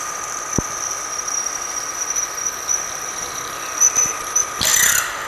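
Atrump variable-speed vertical milling machine (Bridgeport copy, 3 HP) drilling into a metal block under automatic quill feed: a steady high whine from the spindle and drill bit cutting, with a single click about half a second in. Near the end comes a brief noisy clatter as the quill reaches its preset depth stop and retracts, and the higher cutting tone then drops away.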